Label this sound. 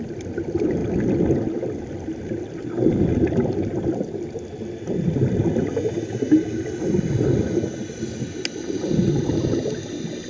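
air bubbles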